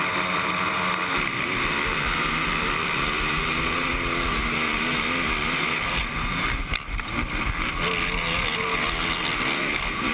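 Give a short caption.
Racing ATV engine revving hard from a race start, its pitch rising and falling repeatedly through gear changes and throttle, with other quads close by and heavy wind rush on a helmet-mounted camera.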